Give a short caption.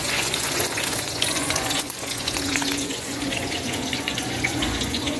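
Hot oil sizzling steadily in a pan where pieces of black pomfret are still frying, with scattered small clicks.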